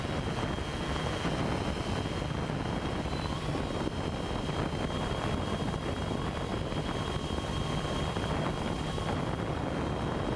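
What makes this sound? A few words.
drone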